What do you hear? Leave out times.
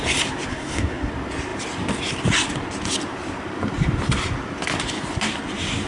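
Paper documents being handled: stiff pages rustling and crackling in many short bursts.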